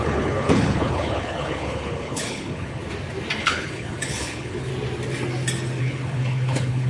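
A metal ladle clinks once against a curry pot, then a clear plastic bag crinkles in short rustles as it is filled with gravy and twisted shut. A steady low hum starts about five seconds in.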